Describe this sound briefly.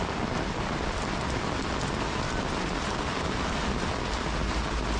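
Rain pouring down steadily, a dense even hiss of drops.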